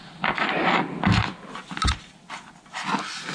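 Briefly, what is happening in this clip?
Hands handling crocodile-clip wire leads and a plastic plug-in power adapter on a work mat.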